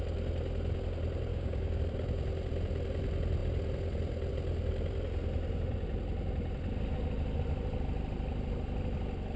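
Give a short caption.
Motorcycle engine running steadily under way, with a continuous rush of riding noise.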